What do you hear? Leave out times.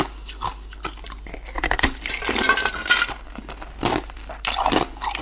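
Close-miked biting and chewing of a dark blue jelly piece: rapid sharp clicks and crackles with wet mouth sounds, coming in clusters as she takes bites, over a faint steady low hum.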